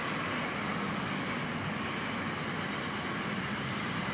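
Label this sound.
freight train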